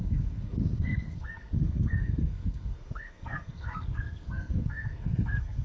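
Scent hound (gonič) baying on a trail, a series of short yelps that each drop sharply in pitch, coming thickest around the middle. Wind rumbles on the microphone underneath, louder than the calls.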